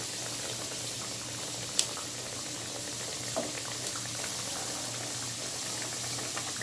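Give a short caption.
Potato-stuffed puris deep-frying in hot oil.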